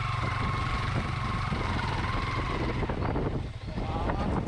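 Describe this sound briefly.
Yamaha Sniper underbone motorcycle running as it is ridden off-road, with a heavy low rumble of wind on the helmet-mounted microphone.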